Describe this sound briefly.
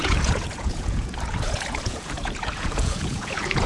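Double-bladed kayak paddle strokes: the blades dip and splash into the water on alternate sides, with water running off them.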